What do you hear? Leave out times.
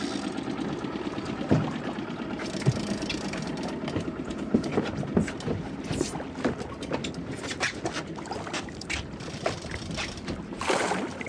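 Boat outboard motor running steadily at low speed.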